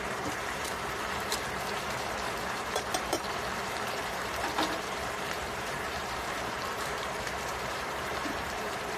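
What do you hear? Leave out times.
Pork and vegetables sizzling steadily in a stainless steel pot.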